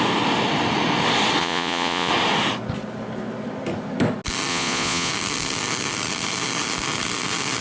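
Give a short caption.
MAPP gas torch flame running with a steady hiss against the cast-steel differential housing and welded truss, post-heating the welds so they cool no faster than the casting.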